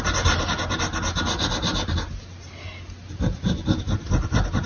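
Colored pencil scratching faintly on paper in quick back-and-forth shading strokes, stopping for about a second midway and then starting again.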